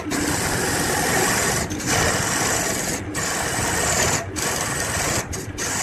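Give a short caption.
Wood lathe running, with a tool or abrasive rasping against the spinning wood.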